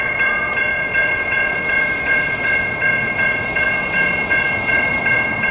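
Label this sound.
crossing bell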